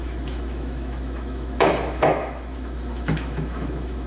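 Two sharp knocks about half a second apart, then a couple of lighter clinks: a glass bowl being set down on the kitchen countertop.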